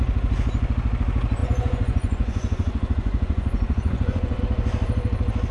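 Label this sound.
vehicle engine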